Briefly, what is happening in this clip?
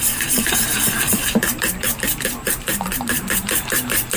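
Spoon stirring and scraping a flour batter in a plastic mixing bowl: quick, repeated scrapes and taps against the bowl.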